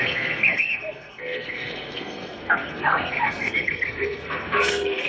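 Birds calling and chirping: many short, repeated chirps, with a rapid run of quick calls about four and a half seconds in.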